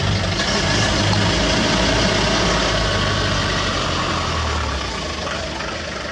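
Safari jeep engine running, with road noise, heard from inside the open vehicle. The low engine hum drops away about four and a half seconds in and the sound then fades.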